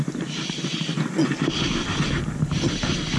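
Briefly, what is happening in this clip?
Spinning reel being cranked to retrieve line.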